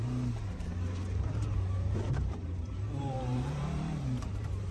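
Off-road 4x4's engine in four-low, traction control off, revving up and easing off twice as it works through an obstacle, with a sharp knock about two seconds in.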